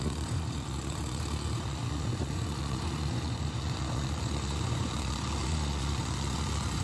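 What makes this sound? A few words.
tractor engine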